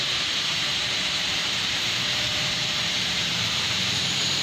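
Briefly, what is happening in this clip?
Steady, even hiss with a faint low hum underneath, unchanging throughout.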